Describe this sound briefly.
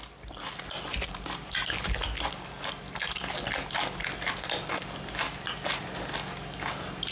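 Close-miked eating sounds of a person eating semolina fufu with slimy ogbonor soup by hand: wet chewing and lip smacking, with many short clicks throughout, over a low steady hum.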